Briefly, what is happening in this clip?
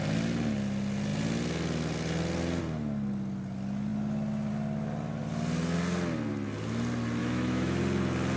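Airboat's GSO-480 supercharged six-cylinder aircraft engine and propeller running, the pitch rising and falling as it revs up and down.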